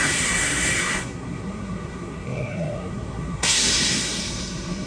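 Long Island Rail Road M7 railcar toilet flushing: a loud hissing rush that stops about a second in, then a second hissing rush that starts suddenly about three and a half seconds in and fades away. The train's steady low hum runs underneath.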